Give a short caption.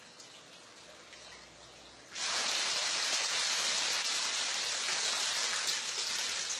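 A dense school of lele catfish splashing and thrashing at the pond surface in a feeding frenzy on leaves thrown in for them.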